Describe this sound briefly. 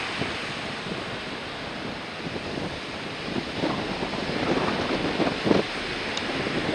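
Surf breaking steadily onto a sandy beach: a continuous wash of waves with a few louder crashes, and wind blowing across the shore.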